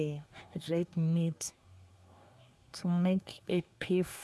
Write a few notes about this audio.
Margaret describes the many different traditional uses of Baobab